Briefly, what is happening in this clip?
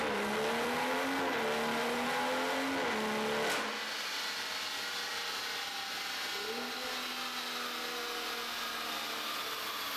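BMW M140i's turbocharged B58 straight-six, through a stainless steel performance exhaust with de-cat downpipe and the exhaust flap closed, revving hard on a chassis dyno.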